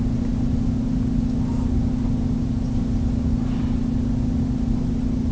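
Steady low hum with a rumble beneath it, the constant background noise of the recording, with no other sound on top.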